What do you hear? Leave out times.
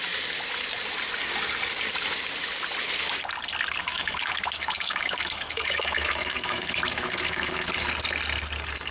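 Homemade custom toilet flushing.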